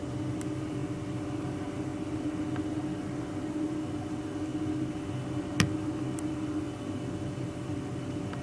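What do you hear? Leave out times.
Jet airliner engines at taxi idle: a steady drone with a low rumble and a few held tones.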